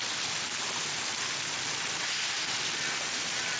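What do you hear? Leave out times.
Water from a park fountain's jets splashing down into its basin: a steady hiss of falling water.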